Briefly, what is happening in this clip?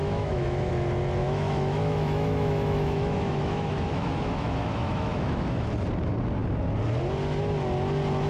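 Onboard sound of a dirt late model's 604 crate small-block V8 running hard around a dirt track.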